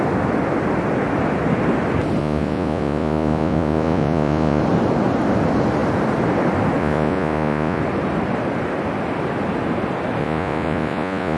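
Steady rush of surf breaking and washing on a sandy beach, with wind buffeting the microphone.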